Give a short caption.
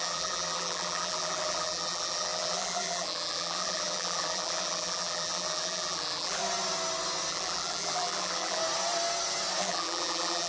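Small JDRC JD-20S toy quadcopter's motors and propellers whining steadily as it hovers and manoeuvres.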